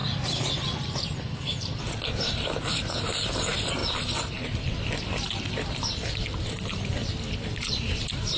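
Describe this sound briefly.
Eating sounds: chewing fried fish and vegetables.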